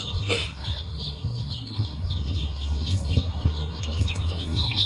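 Birds chirping rapidly and continuously outdoors, a dense chatter of short high calls several a second. A single sharp click sounds about three and a half seconds in.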